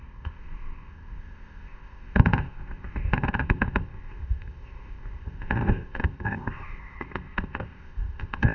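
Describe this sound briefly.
Motorcycle on the move: a steady low engine and wind rumble.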